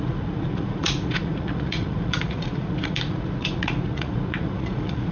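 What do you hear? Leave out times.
Sharp plastic clicks at irregular intervals as the flex-cable connectors on a plasma TV's upper buffer board are pressed and snapped into place by hand.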